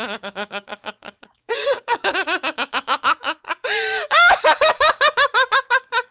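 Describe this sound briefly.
A young woman laughing hard in three long runs of quick, repeated "ha" sounds.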